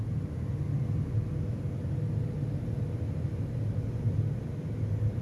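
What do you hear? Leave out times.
Steady low rumble and hum of a Bystronic Bysprint laser cutting machine, retrofitted with a 6 kW fiber laser, cutting 15 mm mild steel.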